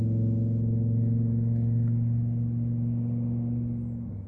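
A steady low motor hum at one unchanging pitch, which drops away abruptly near the end.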